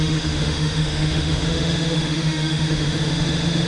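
Hexacopter with six electric motors spinning 11x5.5 propellers (HobbyKing 650X6 frame), heard from its own onboard camera: a loud, steady hum with a held whining tone as it hovers.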